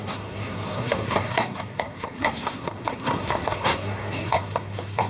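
Kitchen knife quickly chopping spring onions on a cutting board: quick, uneven runs of sharp knife taps against the board. A steady low hum runs underneath.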